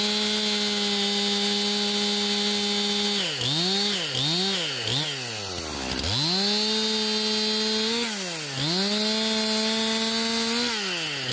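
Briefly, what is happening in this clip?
STIHL MS 261 C-M two-stroke chainsaw.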